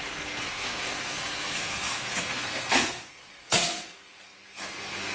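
Steady background hiss, broken by two sharp knocks about two and a half seconds in, less than a second apart.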